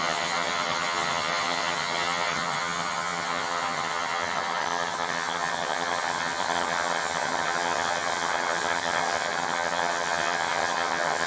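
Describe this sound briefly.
Brass gas torch burning with a steady hiss while it fires powdered enamel onto copper pieces.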